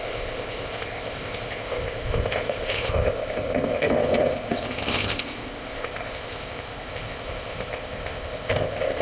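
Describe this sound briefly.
Mountain bike being ridden over rough trail: a steady rolling noise from the tyres.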